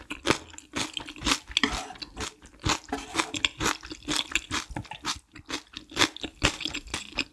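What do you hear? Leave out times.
Close-miked crunching and chewing of whole green chili pepper kimchi, many crisp crunches in quick succession.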